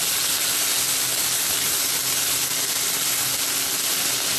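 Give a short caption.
Boiled potato chunks sizzling in a nonstick frying pan as they are stirred and broken up with a silicone spatula.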